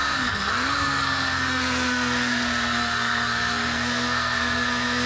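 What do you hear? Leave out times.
Motorcycle engine heard on board at track speed over a steady rush of wind.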